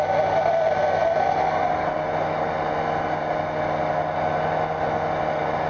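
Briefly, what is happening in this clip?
Snowmobile engine running steadily as the machine ploughs through deep powder snow.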